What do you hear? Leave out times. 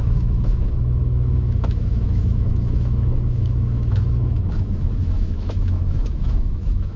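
Car driving, with a steady low rumble of engine and road noise from inside the cabin; the engine note shifts a few times.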